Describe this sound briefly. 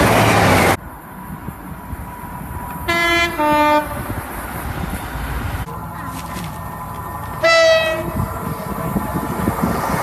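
Several British train horn blasts.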